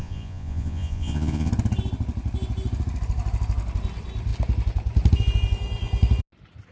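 Motorcycle engines running as the bikes pull away, with rapid, even firing pulses. The sound grows louder about a second in as a cruiser passes close, then cuts off abruptly about six seconds in.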